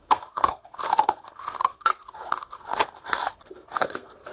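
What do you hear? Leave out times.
Dry, crunchy white nakumat chunks (half and fully roasted) being bitten and chewed close to the microphone: a dense run of rapid crunches.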